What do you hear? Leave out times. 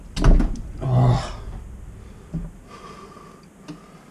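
Metal pliers knocking and clattering against a stuck faucet cartridge stem and the faucet body as the cartridge is twisted and pulled to get it out.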